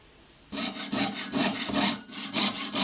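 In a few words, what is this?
jeweler's saw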